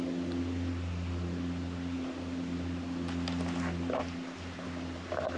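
A few footsteps crunching on loose rocks, mostly in the second half, over a steady low hum.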